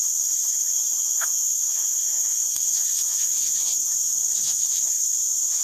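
Steady, high-pitched drone of a forest insect chorus, with a few small clicks over it.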